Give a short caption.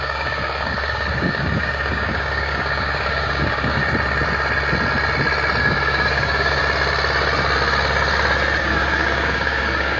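Ursus C-360 tractor's four-cylinder diesel engine running steadily under load while pulling a spring-tine cultivator through the soil.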